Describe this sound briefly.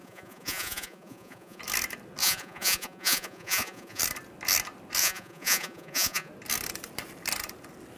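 Hand ratchet with a small socket clicking as it snugs down the bolts of a brake rotor backing plate.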